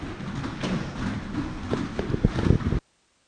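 Gloved punches and kicks hitting heavy bags and pads, with feet moving on gym mats, a quick run of sharper hits near the end. The sound cuts off abruptly about two and a half seconds in.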